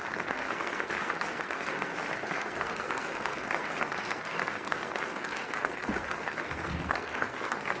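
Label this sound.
applause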